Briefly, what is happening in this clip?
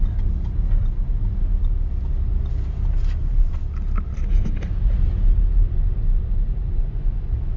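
Audi Q7 on the move, a steady low road-and-engine rumble as heard from inside the cabin.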